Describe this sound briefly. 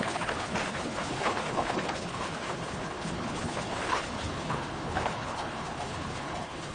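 Heavy rain falling steadily on paving and rooftops during a thunderstorm.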